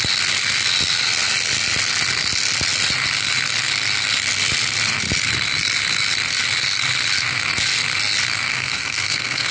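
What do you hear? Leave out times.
Power-tool work on white PVC sheet.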